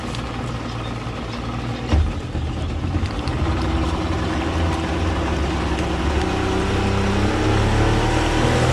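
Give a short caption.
Outboard motor of a small open passenger launch running and speeding up.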